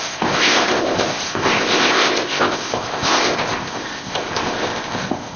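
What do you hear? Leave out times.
A flexible rubber fuel bladder being dragged out of an aircraft wing bay, rubbing and scraping against the aluminium structure in a series of uneven pulls.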